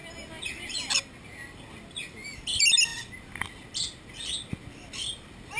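Rainbow lorikeets giving short, shrill, screechy chirps in scattered bursts, the loudest a quick cluster of calls about two and a half seconds in.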